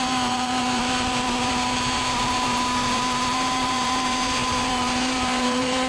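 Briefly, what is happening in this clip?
Model pulsejet engine lighting with a few sharp pops.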